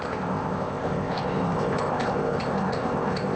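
A small plastic spoon stirring a wet paste in a glass bowl: soft scraping with faint scattered clicks against the glass, over a steady low background hum.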